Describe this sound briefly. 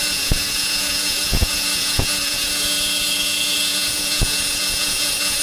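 Homemade wood lathe running with a steady motor hum while a hand chisel cuts the spinning wooden spindle, giving a steady high hiss with occasional sharp clicks.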